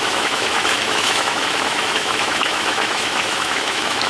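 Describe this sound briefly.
Floured chicken pieces frying in hot oil in a frying pan: a steady sizzle with scattered small crackles.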